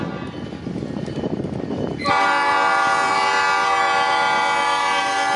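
Multi-chime air horn of an Escanaba & Lake Superior SD40-2 diesel locomotive sounding for a grade crossing: a short note at the very start, the locomotives' diesel engines rumbling, then one long, steady blast from about two seconds in.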